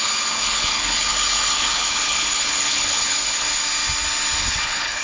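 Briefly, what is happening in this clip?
DeWalt cordless drill running at speed, spinning a foam polishing pad against a plastic headlight lens: a steady whine. This is the polishing stage of a headlight restoration, working the compound into the lens under moderate pressure.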